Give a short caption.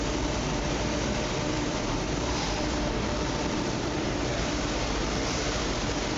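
Steady, loud drone of running industrial machinery.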